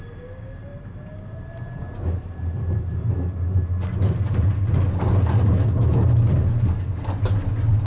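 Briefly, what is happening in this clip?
Siemens Avenio low-floor tram heard from the driver's cab. Its electric traction drive whines up in pitch as it pulls away.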